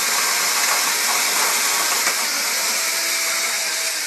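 Cordless drill running steadily, drilling into a steel kick-scooter handlebar tube, and easing off near the end as the motor winds down.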